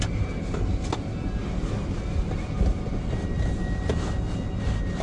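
A car's engine idling, heard from inside the cabin: a low steady rumble with a couple of faint clicks.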